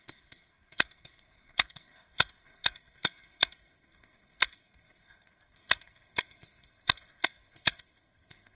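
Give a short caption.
Paintball markers firing.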